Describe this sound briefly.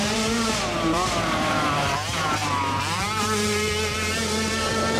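Several 50cc mini ATV engines racing at once, their pitch repeatedly rising and falling as the riders rev up and ease off.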